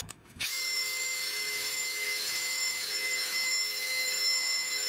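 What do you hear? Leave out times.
Drill spinning a buffing pad over wax on a varnished wooden tabletop: a steady motor whine with a light rubbing hiss.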